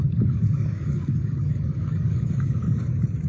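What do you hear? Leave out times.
Steady low rumble of a boat under way on the water.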